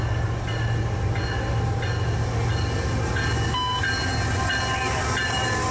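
Lead diesel-electric locomotives of an empty coal train, a Citirail GE ES44AC followed by a CSX unit, passing close by with a steady, loud low engine drone. High steady ringing tones come and go over it throughout.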